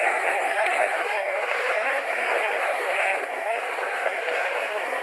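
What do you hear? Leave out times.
Steady, even hiss of background noise that swells and eases slightly, with no bird calls.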